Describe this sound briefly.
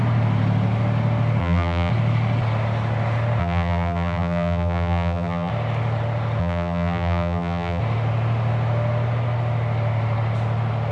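A large vehicle's engine running steadily, a constant low drone with no change in pitch.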